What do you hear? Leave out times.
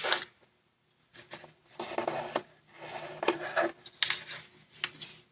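Origami paper being folded and creased by hand: crinkling and rustling with sharp crackles as the folds are pressed. It comes in a run of short spells with brief pauses between them.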